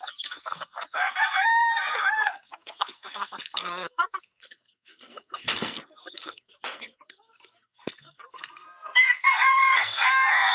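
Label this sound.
rooster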